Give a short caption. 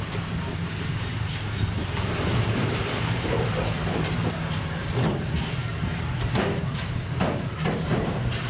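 Diesel engine of a heavy earthmoving machine running steadily under load.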